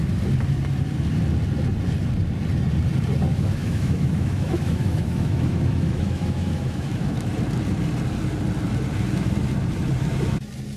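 Inside a car driving on a rain-soaked road: a steady low rumble of tyres on wet tarmac and engine, with rain on the windscreen. The sound drops off suddenly near the end.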